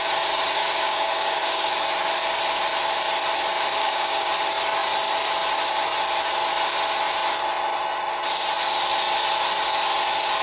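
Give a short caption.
Airbrush spraying grey paint.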